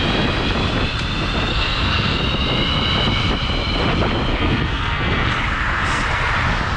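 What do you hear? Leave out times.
Electric scooter's motors whining, the pitch rising with each acceleration and breaking off between, several times over. Heavy wind rush on the microphone at speed.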